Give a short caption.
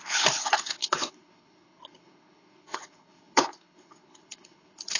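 Foil wrapper of an Upper Deck Trilogy hockey card pack crinkling and tearing open by hand, in two spells of dense crackling.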